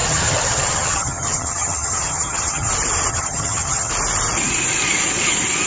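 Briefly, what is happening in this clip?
Electric motor and gears of a Traxxas TRX-4 scale RC crawler whining as it crawls over rock.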